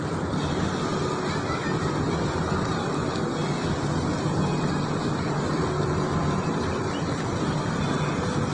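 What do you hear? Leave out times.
Steady outdoor city ambience: a constant hum of road traffic with distant voices mixed in.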